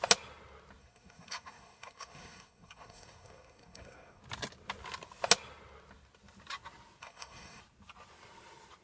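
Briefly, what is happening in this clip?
Scattered sharp clicks, taps and rustles of a handheld phone being moved about close to a car dashboard.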